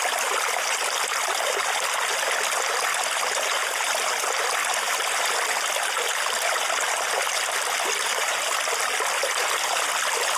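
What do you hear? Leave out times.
Steady rain, an even hiss of many fine drops that holds at one level without a break.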